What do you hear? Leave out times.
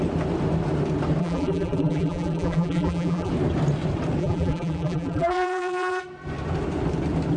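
Train running over jointed track and points, heard from the front cab: a steady rumble and wheel-on-rail noise with faint rail-joint clicks.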